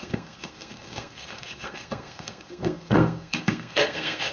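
Metal pie server cutting through a baked pie crust with faint scraping and crunching, then a sharp knock about three seconds in and a few lighter clacks as the server and the metal pie tin are handled.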